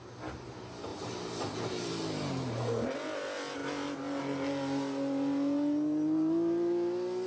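Ford Escort RS 2000 Mk2 hillclimb race car engine at full attack. Its revs fall over a second or two, then it pulls in one gear with the pitch rising steadily and getting louder for about four seconds, before cutting off abruptly at the end.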